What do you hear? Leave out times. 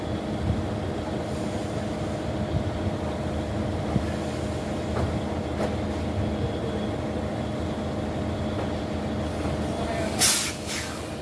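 Heavy vehicle engine idling steadily.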